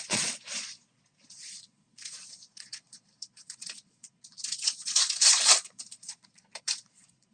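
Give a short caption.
Foil trading-card pack wrappers being torn open and crinkled, one pack after another.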